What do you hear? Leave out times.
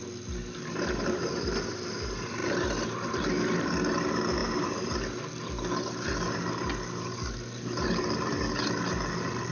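InSinkErator Badger 5 garbage disposal running with tap water pouring into the sink, grinding pasta and vegetable scraps as they are pushed down the drain. A steady motor hum sits under the water, and the grinding noise swells and eases several times as batches of scraps go in.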